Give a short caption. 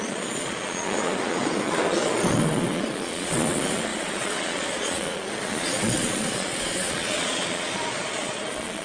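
Several radio-controlled race trucks' motors running on a track in a large echoing hall, their pitch rising and falling again and again as they accelerate and brake through the corners.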